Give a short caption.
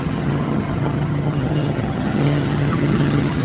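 Aprilia Tuareg 660's parallel-twin engine running on the move, with wind rushing over the microphone.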